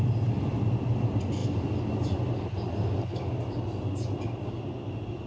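Interior of a GTO-VVVF-equipped Siemens-Adtranz Modula (Type A1) metro car running between stations: a steady low rumble with a thin steady high tone above it, easing slightly near the end.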